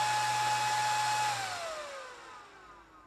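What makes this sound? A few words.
radiator fan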